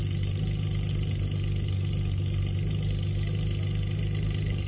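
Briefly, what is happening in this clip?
A car engine idling steadily, a constant low hum with no revving.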